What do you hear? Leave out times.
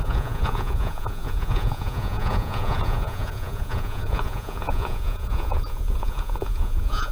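Wind buffeting a chest-mounted action camera's microphone: a low rumble that rises and falls, with light rustling over it.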